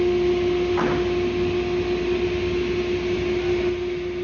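Woodworking machinery at a lumber-cutting saw station running with a steady hum and hiss, with a single short knock about a second in.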